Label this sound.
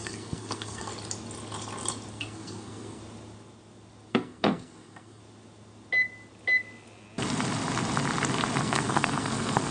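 liquid pouring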